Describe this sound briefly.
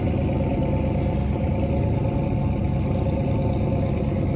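Drag cars' engines.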